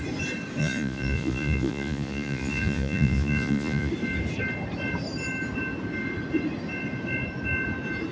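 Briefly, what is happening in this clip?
BNSF double-stack intermodal freight train rolling past with a steady rumble of wheels on rail, while the grade-crossing bell keeps ringing.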